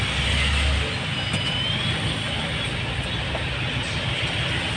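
Steady engine and road rumble heard inside a vehicle's cabin, heavier in the first second and then settling to an even level.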